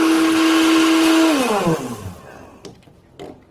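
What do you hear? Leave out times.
A homemade PVC-pipe vacuum cleaner's 775 12-volt DC motor and fan are switched on and run with a steady high whine and rushing air.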